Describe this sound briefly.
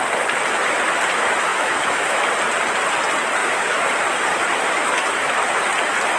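Steady heavy rain falling, a constant even hiss with scattered drop ticks.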